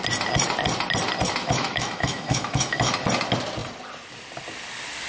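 Metal pestle pounding whole cinnamon, cloves and cardamom in a heavy stone mortar, about four sharp strikes a second, stopping after about three and a half seconds.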